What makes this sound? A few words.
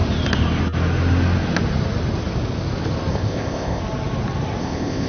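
ambience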